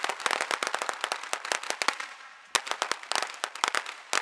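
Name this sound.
firecrackers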